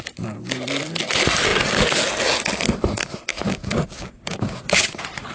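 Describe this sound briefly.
Plastic trading card pack wrappers crinkling and tearing as hands rip the packs open.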